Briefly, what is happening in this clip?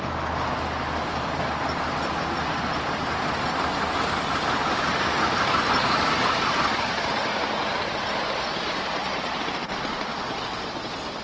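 Miniature-railway steam locomotive, a model of a BR Standard Class 4, running past on its track.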